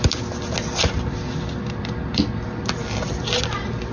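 Tarot cards being shuffled and handled: a few scattered light slaps and flicks of the deck, the sharpest about two and a half seconds in.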